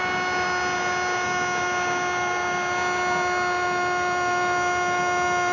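A football commentator's long, held goal cry of "¡Gol!", the drawn-out shout of Argentine TV commentary, sustained on one steady pitch without a break.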